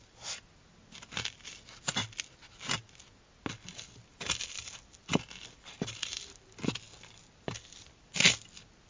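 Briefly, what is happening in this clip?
Cheetos crunching and crackling as they are crushed under high-heeled sandals on a hard floor.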